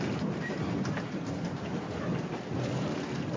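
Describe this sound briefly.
Running noise inside a moving vintage railway carriage: a steady rumble of the coach on the track with constant small rattles and knocks.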